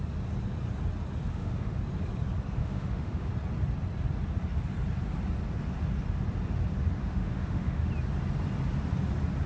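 Wind blowing in through the open windows of a moving 1949 Buick Roadmaster sedan, over a steady low road rumble inside the cabin.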